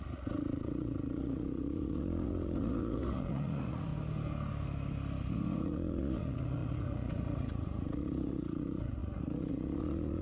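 Yamaha WR250R's single-cylinder four-stroke engine being ridden on a sandy bush track, its pitch rising and falling again and again with the throttle.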